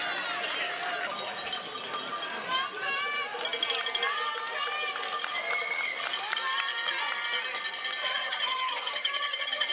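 Roadside crowd of spectators shouting and cheering encouragement to a passing racing cyclist, many voices overlapping.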